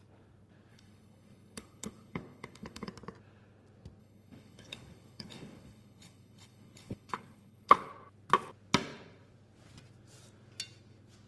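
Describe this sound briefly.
Food preparation sounds: a packet of smoked tofu rustles open, a knife chops on a board, and tofu cubes are tossed in flour in glass bowls with light clinks of glass. The sounds come as separate taps and knocks.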